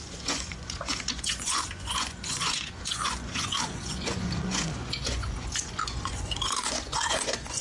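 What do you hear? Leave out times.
Hard clear ice cubes being bitten and chewed.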